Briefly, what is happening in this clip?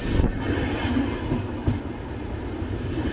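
A VR double-deck InterCity train rolling past along the platform.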